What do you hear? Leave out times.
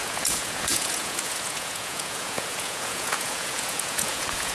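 Rain falling in a forest: a steady hiss with many irregular sharp drip ticks of drops landing close by.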